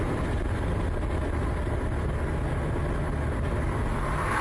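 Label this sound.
car road noise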